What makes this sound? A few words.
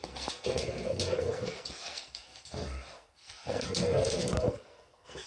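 dog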